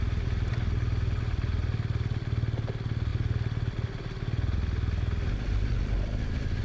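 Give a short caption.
BMW R1200GS Adventure motorcycle riding on a dirt road: its water-cooled boxer-twin engine running under a steady loud rumble.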